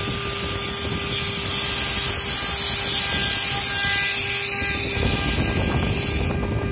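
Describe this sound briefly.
Water-cooled spindle of a CNC router running with a steady whine of several tones while carving a board.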